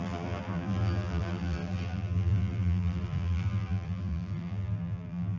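Logging truck driving past on a dirt forest road: a steady low engine drone with rough road noise over it.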